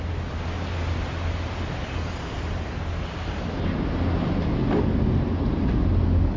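A steady low mechanical drone, like a distant engine or machinery, that grows louder about three seconds in.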